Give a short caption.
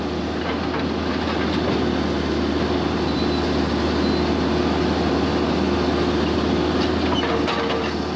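John Deere 310K backhoe loader's diesel engine running steadily under work, with a few knocks and cracks scattered through.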